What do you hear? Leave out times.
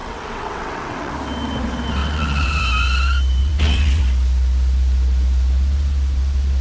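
A car braking hard in the rain: a falling engine note, a tyre screech.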